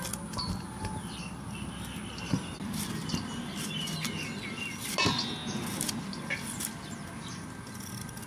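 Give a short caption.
A kitchen knife cutting cauliflower florets from the stem, with scattered sharp clicks and snaps as the stems are cut and pieces drop into a steel bowl.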